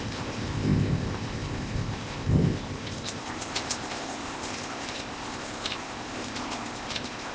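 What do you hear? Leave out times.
Steady rain falling, with many close drops tapping sharply on surfaces.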